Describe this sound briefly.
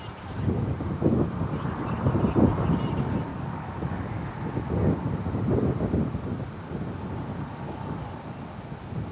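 Wind buffeting an outdoor microphone.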